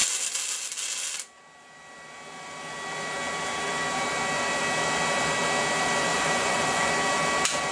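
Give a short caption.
MIG welding arc crackling and sizzling in several runs that stop and start.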